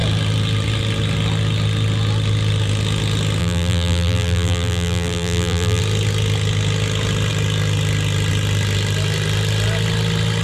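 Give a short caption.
Tractor engine idling at a steady speed, with a low, even hum that does not rise or fall.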